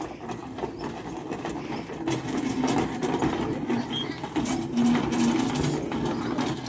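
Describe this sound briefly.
Footsteps crunching and scraping on a freshly rolled gravel path.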